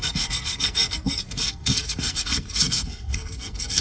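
220-grit sandpaper rubbed by hand over a painted wooden table leg in a light scuff sand: faint, quick back-and-forth scratching strokes.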